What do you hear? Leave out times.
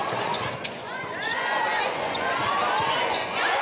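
Indoor basketball game sounds: a ball bouncing on the hardwood court and short sneaker squeaks.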